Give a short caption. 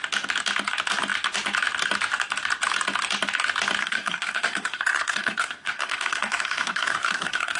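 Fast, continuous typing on the E-Element Z-88 mechanical keyboard with brown switches: a dense run of key strokes with no click, since these tactile switches are the quiet kind.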